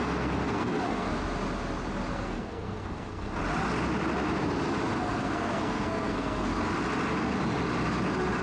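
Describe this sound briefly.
Diesel engine of an XCMG LW300FN wheel loader working, its pitch rising and falling over and over as it revs while scooping and lifting.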